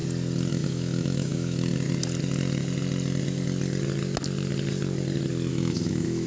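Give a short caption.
A small engine runs steadily with an even drone that never stops. A few sharp clicks stand out over it.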